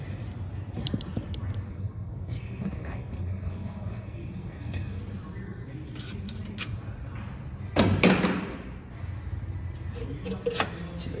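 Hands handling parts on an old engine: scattered small clicks and taps, with one louder noise lasting about half a second about eight seconds in.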